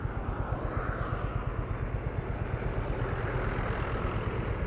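Motorcycle engine running with a rapid, even pulsing beat under wind and road noise as the bike pulls away from the roadside onto the highway.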